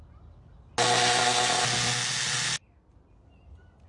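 A loud motor with a rushing hiss comes on suddenly about a second in, runs steadily, and cuts off abruptly just under two seconds later.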